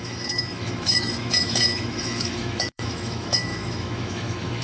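Scattered light clinks and ticks over a steady low hum. The sound cuts out completely for an instant about three seconds in.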